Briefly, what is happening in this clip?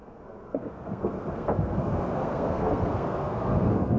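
Clicks and knocks of a car door being unlatched and opened and the camera being handled.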